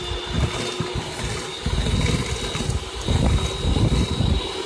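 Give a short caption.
Electric hand mixer running steadily, its beaters creaming butter and sugar in a plastic bowl.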